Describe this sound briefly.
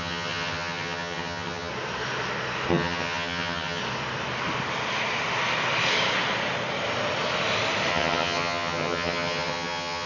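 Boeing 737-800's CFM56-7B turbofan engines running at taxi power: a steady jet whine over a rushing noise.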